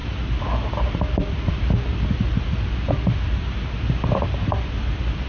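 A steady low rumble of room noise with a few small sharp clicks and knocks: two close together just under one and a half seconds in, one more past the middle, and a quick cluster near the end.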